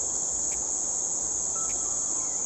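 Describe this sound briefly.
Steady, high-pitched chirring of insects, over the low, even rush of river water.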